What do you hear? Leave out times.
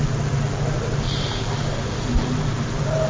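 Steady low electrical hum and hiss of the recording setup.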